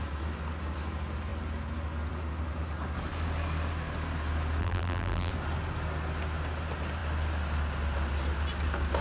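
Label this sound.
diesel engine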